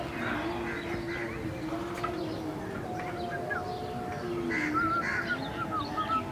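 Outdoor birds chirping and calling, with short quick chirps that grow busier in the second half. Underneath runs a faint, long, slightly wavering humming tone.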